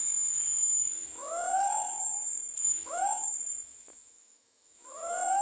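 Scops owl (celepuk) calling: three separate hoots, each sliding upward and then bending over, the second one shortest.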